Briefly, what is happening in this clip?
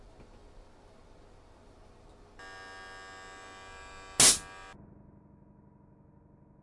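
A nebulizer's small electric air compressor runs with a steady hum while it inflates a condom.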